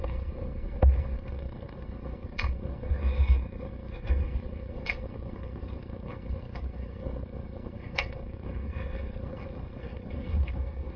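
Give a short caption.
Blown (supercharged) drag-hydro engine being started: a few clunks in the cockpit.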